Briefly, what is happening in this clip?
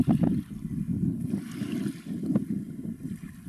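Wind buffeting the camera microphone.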